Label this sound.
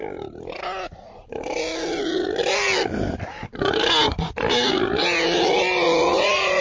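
pig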